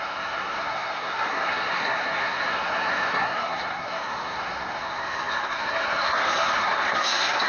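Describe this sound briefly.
Automated side-loader garbage truck working along the street.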